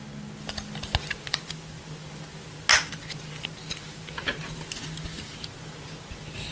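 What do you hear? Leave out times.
Pressed eyeshadow being scraped and crumbled out of its compact with a plastic spatula.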